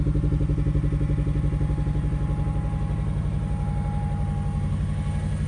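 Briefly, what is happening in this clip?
Car engine idling steadily.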